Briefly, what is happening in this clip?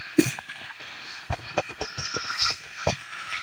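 Footsteps and debris shifting underfoot on a cluttered trailer floor: scattered light knocks, clicks and creaks.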